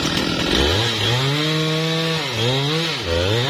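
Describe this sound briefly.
Two-stroke chainsaw cutting through teak logs. It revs up into the cut and drops back again and again.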